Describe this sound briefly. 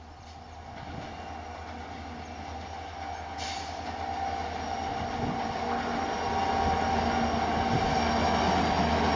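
A passenger train hauled by an EMD WDP4D diesel locomotive running past, with the coaches' wheels rolling on the rails and squealing.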